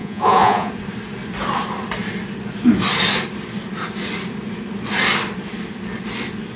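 A man breathing hard during burpees: short, forceful exhales about every one to two seconds, the sharpest about two and a half seconds in, over a low steady hum.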